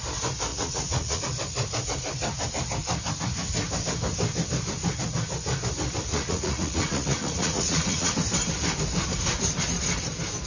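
A train running, with a low rumble, a hiss and a fast, even beat of about five a second.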